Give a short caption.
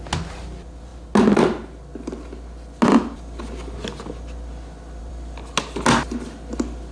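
Plastic countertop compost bin being handled, its lid and body knocking.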